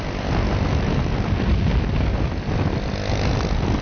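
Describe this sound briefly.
Steady engine drone and wind rush of a ride through motorcycle traffic.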